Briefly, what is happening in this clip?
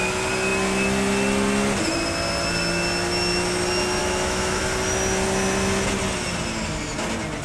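Porsche 991 GT3 Cup race car's flat-six heard from inside the cockpit at speed.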